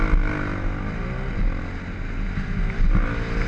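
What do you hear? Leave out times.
Dirt bike engine heard up close from the rider's helmet, its pitch rising and falling over and over as the throttle is opened and rolled off.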